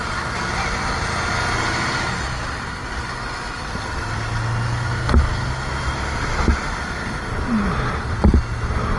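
Wind and road noise from riding a bicycle in traffic close behind a double-decker bus, with a low engine hum and four or five sharp knocks in the second half.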